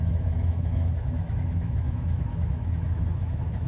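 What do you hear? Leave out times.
1984 Chevrolet K20 4x4 pickup's engine idling steadily, a low, even exhaust rumble.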